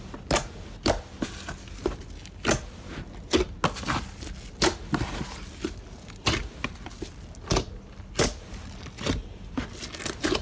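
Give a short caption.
Hands squishing and pressing slime, a steady stream of sticky pops, squelches and crackles.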